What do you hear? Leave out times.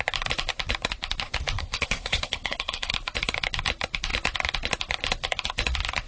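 Mechanical keyboard typing: a Mxrskey CK650 aluminum gasket-mount 65% board with Leobog Ice Soul tactile switches and Feker CSA PBT keycaps, typed on fast and steadily.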